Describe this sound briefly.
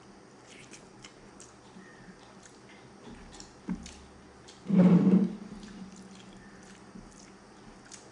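Fingers mixing and squeezing rice with fish curry on a plate, giving soft wet squishing and small clicks.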